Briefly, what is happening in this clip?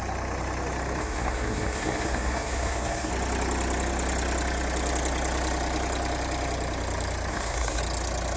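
Powertrac Euro tractor's diesel engine running as the tractor is driven.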